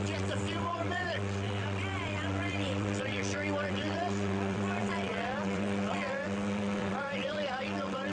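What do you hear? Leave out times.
Aircraft engines droning steadily inside the cabin of a skydiving jump plane, with people's voices raised over the noise.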